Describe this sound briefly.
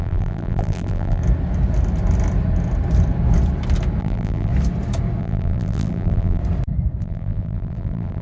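Car driving slowly on a wet street, heard from inside the cabin: a steady low rumble of engine and tyres with scattered light ticks.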